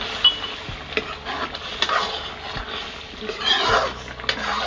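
Metal ladle stirring thin-cut potato strips in a watery curry in a metal kadhai, swishing through the liquid and scraping the pan with a few sharp clinks, the loudest about half a second in.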